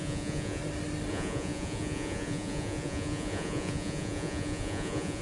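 Steady low hum and rumble with one constant mid-pitched tone, unchanging throughout.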